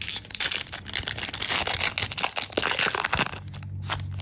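Foil wrapper of a Pokémon booster pack crinkling and tearing as it is ripped open by hand. The dense crackle stops about three and a half seconds in, leaving a low steady hum.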